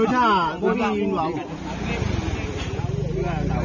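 A man's voice, then about halfway in a boat engine comes up and runs steadily with a low, even drone.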